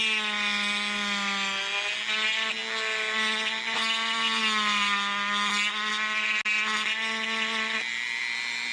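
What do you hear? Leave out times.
Dremel rotary tool running and cutting into a rubber earmuff ring: a steady whine that dips and rises in pitch as the bit bites into the rubber and eases off.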